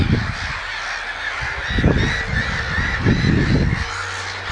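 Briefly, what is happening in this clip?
Wetland birds calling: short, loud, low sounds come in uneven runs over a steady background of higher chatter.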